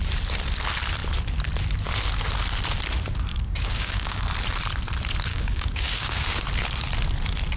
river Drava, Dvorjane - dry leaves, willow, poplar, walking